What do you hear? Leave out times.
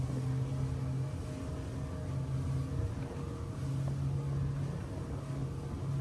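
Twin Yamaha 200 hp outboard engines running at cruising speed, about 4,500 rpm, a loud, steady engine drone.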